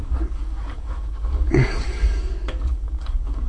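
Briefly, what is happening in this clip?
Small, irregular clicks and scrapes of a screwdriver and a tiny screw working into a plastic scale-model trim strip.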